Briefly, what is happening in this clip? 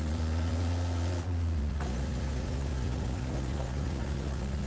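Škoda 440 Spartak's four-cylinder engine, heard from inside the cabin while driving.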